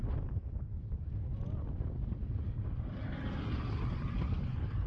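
Seven Dwarfs Mine Train roller coaster running along its track, heard from the train: heavy wind buffeting on the microphone over a steady low rumble, with a louder rushing noise from about three seconds in as the train leans into a curve.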